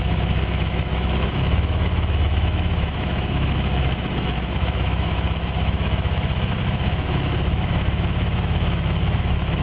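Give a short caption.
Bawad mud-motor outboard engine running steadily.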